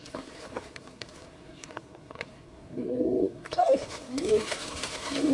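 Domestic pigeon cooing: a few low, throbbing coos starting about halfway through. Behind them comes the rustle of a hand stirring paper tickets in a plastic tub.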